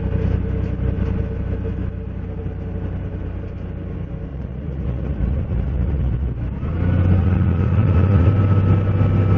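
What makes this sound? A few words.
bus engine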